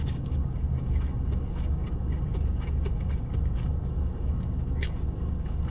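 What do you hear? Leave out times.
Mouth sounds of chewing noodles.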